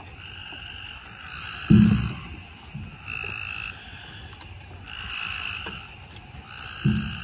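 A chorus of frogs calling, short trilled calls that repeat every second or two at a couple of steady pitches. Two loud, short, low thumps from close by come about one and a half seconds in and again near the end.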